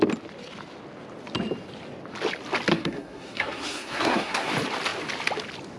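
Water splashing and sloshing beside a kayak in irregular bursts, busiest in the middle, with a few sharp knocks and clicks, as a hooked fish is brought up alongside.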